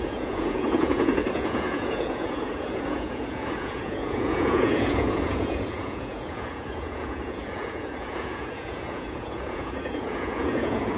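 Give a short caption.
BNSF double-stack intermodal train's well cars rolling past at speed.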